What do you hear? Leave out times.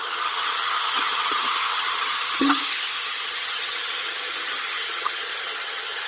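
Freshly poured carbonated soda fizzing, a steady hiss of bursting bubbles with a few small pops.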